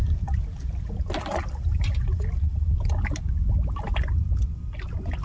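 Water splashing and lapping at the side of a small boat, over a steady low rumble of wind on the microphone.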